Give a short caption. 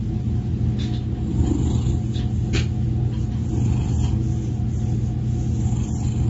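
An American Ringtail cat purring steadily while its chin and neck are rubbed.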